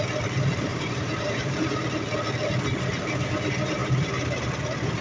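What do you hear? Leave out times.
Small diesel engine of a concrete mixer running steadily with a low, pulsing beat. A few brief hissy bursts come over it now and then.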